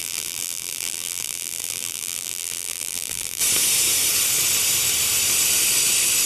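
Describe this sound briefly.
Plasma cutting torch of an NBC 288 multi-function welder-cutter cutting through aluminium plate: a loud, steady hiss of the cutting arc.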